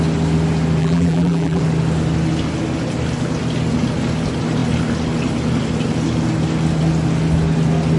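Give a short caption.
A thin stream of spring water falling steadily from a spout onto a stone basin, over a steady low hum.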